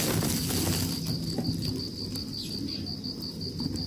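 An insect chirping in a high, rapid, evenly pulsing note that keeps on steadily, with a brief rustling noise at the start.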